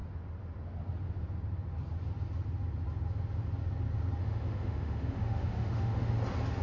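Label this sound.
diesel locomotive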